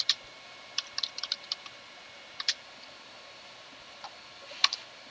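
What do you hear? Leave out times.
Computer keyboard typing.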